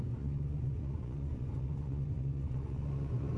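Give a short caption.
Turboprop airliner rolling out on the runway after touchdown, heard from inside the cabin: a steady loud engine and propeller drone with a low hum, over the rumble of the wheels on the runway.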